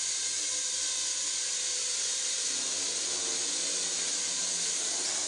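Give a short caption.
Motors and propellers of a WLtoys V262 quadcopter running in flight: a steady, high-pitched electric whine and hiss.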